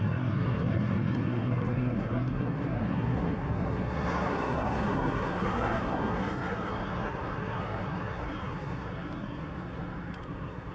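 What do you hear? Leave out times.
Steady low engine hum of a large passenger ferry passing.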